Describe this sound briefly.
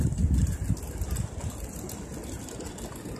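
Wind buffeting the microphone of a camera riding along on a bicycle.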